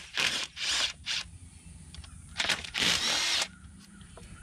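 Ridgid SubCompact cordless driver spinning out bolts from an electric-car drive unit's aluminium case, in several short trigger bursts in the first second and a half and a longer run about three seconds in.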